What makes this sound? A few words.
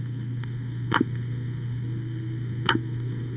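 computer mouse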